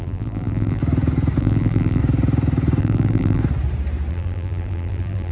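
Supercross dirt bike engine on a sound test: idling, then revved up about half a second in and held at a steady raised rpm for about three seconds while its exhaust noise is measured, then dropping back to idle.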